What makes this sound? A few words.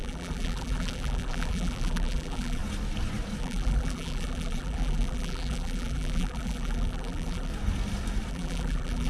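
bicycle ride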